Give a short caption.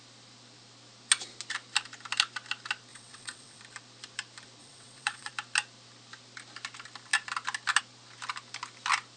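Keys of a Glorious GMMK 2 mechanical keyboard being pressed.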